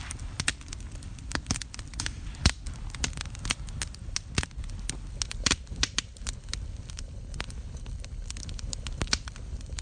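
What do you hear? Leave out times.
Wood campfire burning under a cooking pot, crackling steadily with frequent sharp pops and snaps over a low rumble of flame.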